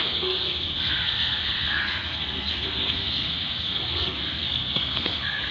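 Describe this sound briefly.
A large flock of four-day-old chicks peeping all together: a dense, steady chorus of high cheeps with no pauses.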